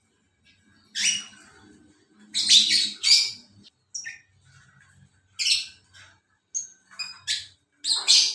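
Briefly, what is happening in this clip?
Caged lovebirds chirping: a rapid string of short, shrill chirps, broken by a couple of brief pauses.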